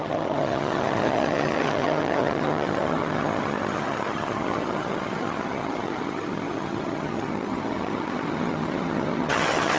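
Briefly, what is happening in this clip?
Road traffic.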